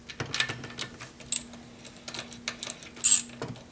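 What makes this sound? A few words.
ratchet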